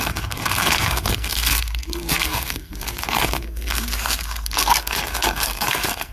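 Plastic packaging of a pack of mosaic tiles crinkling and rustling in irregular bursts as it is handled and pulled from a clear plastic display.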